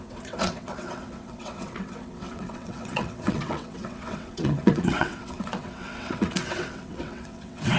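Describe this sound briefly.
Hands handling and twisting electrical wires at a wall switch box: scattered small clicks and rustles of copper wire, insulation and plastic parts, over a faint steady hum.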